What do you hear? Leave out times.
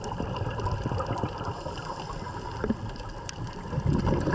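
Scuba regulator breathing underwater: exhaled bubbles rushing and gurgling in three long surges, with a brief hiss of the inhaled breath between them, over a steady underwater hiss.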